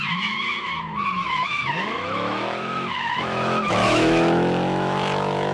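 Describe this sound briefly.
BMW E36 cars drifting: the engine revs up and down hard while the rear tyres squeal and smoke through the corner.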